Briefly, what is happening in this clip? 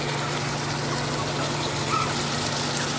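Ground beef sizzling in a skillet, a steady hiss, over the steady low hum of a running microwave oven.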